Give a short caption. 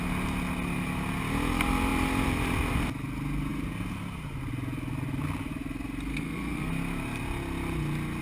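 Side-by-side UTV's engine running while driving along a dirt trail, its pitch rising and falling with the throttle.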